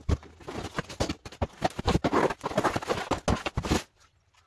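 Cardboard packaging rustling and knocking as a plastic-wrapped large-scale RC truck is lifted out of its box and set down on a concrete floor. The irregular knocks and rustles stop about four seconds in.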